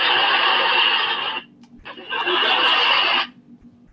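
Canned audience reaction: two bursts of recorded crowd noise, laughter-like, the first about a second and a half long and the second a little shorter, each cutting in and out abruptly.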